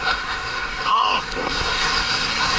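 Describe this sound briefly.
Whitewater rapids rushing steadily under a raft.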